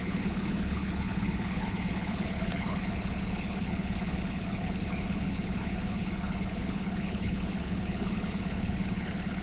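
Isuzu recovery truck's diesel engine idling steadily, a low even hum.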